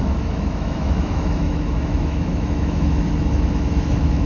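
Inside a Stadtbahn light-rail car under way: steady running rumble with a faint, even hum over it.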